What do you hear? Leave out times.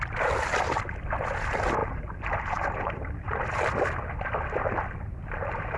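Footsteps wading through shallow muddy water, each step a splash and slosh in a steady walking rhythm.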